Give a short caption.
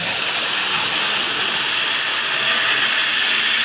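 Hydro jetter running at about 4,000 PSI inside a four-inch cast iron sewer line.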